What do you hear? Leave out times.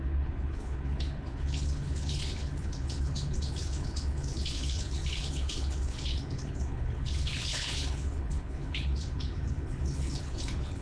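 Water poured from a plastic dipper splashing over a baby monkey during its bath, in repeated pours and splashes, over a steady low hum.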